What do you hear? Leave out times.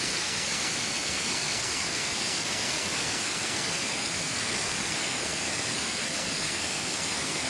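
Rain-swollen mountain river rushing in flood over rocks and a low stone weir: a steady, even roar of water that does not change.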